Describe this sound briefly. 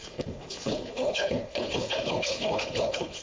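Large upholstery shears cutting through heavy upholstery fabric.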